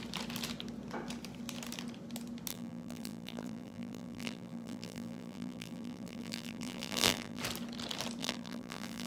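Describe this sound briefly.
Plastic zip-top sandwich bag crinkling as it is opened and a sandwich is slid inside, in irregular rustles.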